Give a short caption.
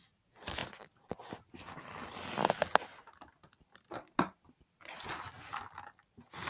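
Irregular rustling and scraping handling noise, a series of short and longer noisy bursts as the phone and toys are moved about.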